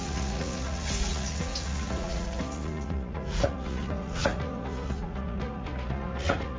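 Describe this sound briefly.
Batter-coated vegetable tempura deep-frying in hot oil, a steady crackling sizzle.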